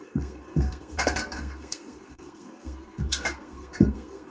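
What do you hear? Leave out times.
Wooden rolling pin rolling out a thin round of dough on a countertop: a low rumble as the pin rolls, broken by a dozen or so irregular knocks and clicks as it is pressed, lifted and set back down.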